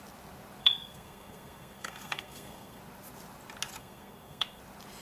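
A few faint clicks and taps of plastic cuvettes being set down and slotted into a SpectroVis spectrophotometer. One sharper click comes about a second in, with a short high ring after it.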